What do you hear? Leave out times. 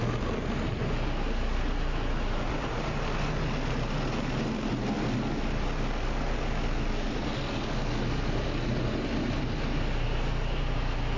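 Jelcz 120M city bus's diesel engine running steadily at low speed inside a drive-through bus wash, under a constant rushing noise from the wash's water and machinery.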